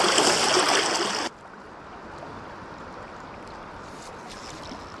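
Creek water rushing loudly and close for about a second and a half, then cutting off suddenly to a much quieter, steady flow of moving water.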